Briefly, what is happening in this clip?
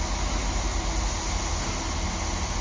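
Steady hiss of steam escaping low at the front of Ol49-59, a Polish 2-6-2 steam locomotive standing with its train.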